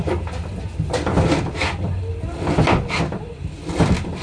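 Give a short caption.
Kitchen knife slicing raw liver on a plastic cutting board, the blade knocking against the board in irregular taps.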